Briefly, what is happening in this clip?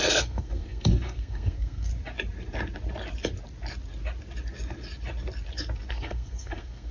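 A person chewing and eating rice by hand, with wet mouth clicks and smacks.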